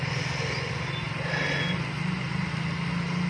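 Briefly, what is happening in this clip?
A small engine runs steadily in the distance, its hum slowly rising in pitch and getting a little louder.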